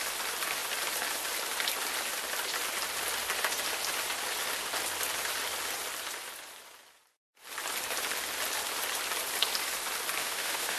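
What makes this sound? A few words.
rain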